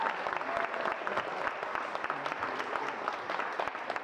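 Audience applauding: dense, steady clapping, with a few faint voices in the crowd.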